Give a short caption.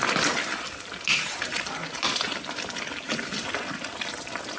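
Okra and squash for pinakbet cooking in a hot wok while a wooden spatula stirs them. The spatula knocks sharply against the pan a few times.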